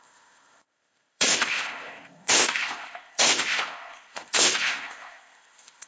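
Four rifle shots about a second apart, each ringing out in a long fading echo.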